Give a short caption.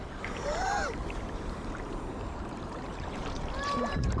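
Lagoon water sloshing and splashing against an action camera held at the water's surface.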